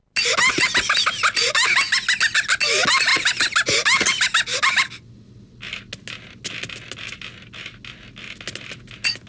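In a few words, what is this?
squeaking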